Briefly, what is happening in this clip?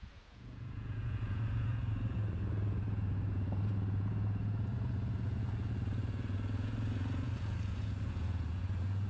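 ATV (quad) engine running at a steady riding pace.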